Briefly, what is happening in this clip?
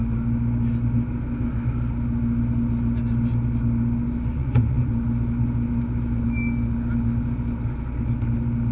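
Rally car engine idling steadily, heard from inside the cabin.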